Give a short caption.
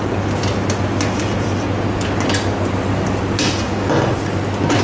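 Popcorn poured from a popcorn machine's tipped stainless kettle into a steel bowl, with scattered clinks and rattles of metal on metal as the kettle and bowl are handled, over a steady low hum.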